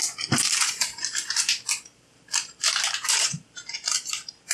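Clear plastic zip-lock bag crinkling as it is handled, in short irregular bursts.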